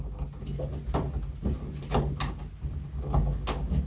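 A split EPS CPU power cable's plastic four-pin connector being worked into the motherboard's CPU power header: a handful of faint, sharp clicks and scrapes as it is pushed and seated, over a faint low hum.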